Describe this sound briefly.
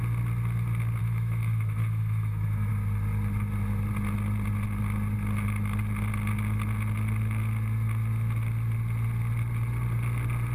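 Motor vehicle engine running at a steady drone with road noise.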